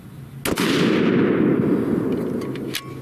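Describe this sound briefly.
A single shot from a custom 7mm PRC bolt-action rifle with a muzzle brake.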